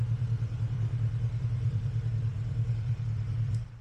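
Yamaha VMax 1700's V4 engine idling steadily in neutral, a low pulsing note, until it is switched off near the end and the sound drops away abruptly.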